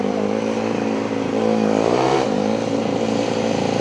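Small minibike engine running under a child rider; about two seconds in it revs up in a rising whine, then drops back suddenly as the throttle closes.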